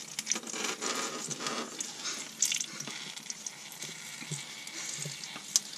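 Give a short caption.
Oil filter on a Ford Fiesta ST's engine being unscrewed by a gloved hand along its long thread, giving a run of irregular light clicks, rubs and scrapes.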